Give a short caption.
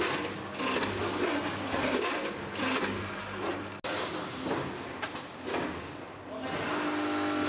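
Multihead weigher and vertical form-fill-seal packing machine running. Irregular mechanical rattling and clatter.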